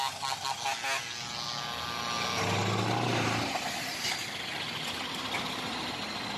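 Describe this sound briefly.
Heavy trucks in a slow convoy driving past close by, their diesel engines running, with short air-horn blasts.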